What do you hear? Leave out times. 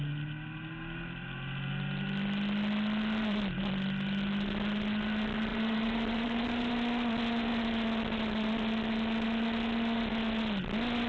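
Sport motorcycle engine heard onboard at high revs with wind noise.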